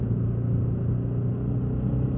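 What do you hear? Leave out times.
BMW G310GS's single-cylinder engine running steadily while the motorcycle is ridden along at road speed.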